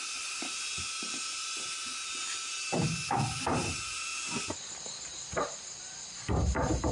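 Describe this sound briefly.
Insects calling steadily.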